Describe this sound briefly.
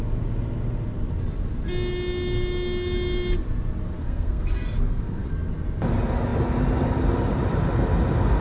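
Road and engine noise from traffic.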